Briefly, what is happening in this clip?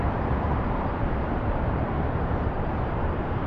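Jet airliner engines running at an airport.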